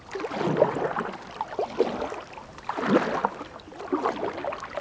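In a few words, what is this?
kayak paddle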